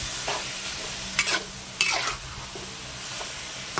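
Ground beef sizzling steadily as it browns in a metal wok, with a metal utensil scraping and turning it against the pan several times.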